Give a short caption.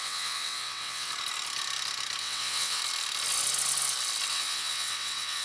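Two-stroke motorized-bicycle engine (CR Machine MPG, 40 mm stroke) being started by rolling the bike: a few light clicks.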